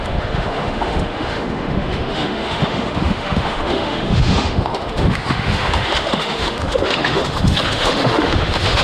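Shallow surf water sloshing, with wind on the microphone and splashing that picks up in the second half as a hooked bluefish thrashes at the surface close by.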